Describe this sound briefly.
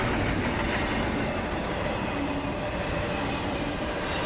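CSX freight locomotive horn sounding.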